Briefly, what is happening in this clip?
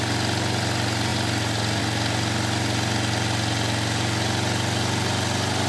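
Kawasaki Ninja 500 (EX500) parallel-twin engine idling cold on part choke.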